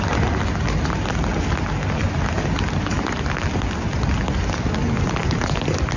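Outdoor city street ambience recorded while walking: a steady low rumble with many small sharp clicks and taps scattered through it.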